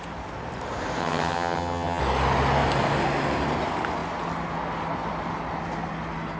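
A motor vehicle drives past. Its engine and tyre noise swells to its loudest about two seconds in and then fades, and a low engine hum carries on afterwards.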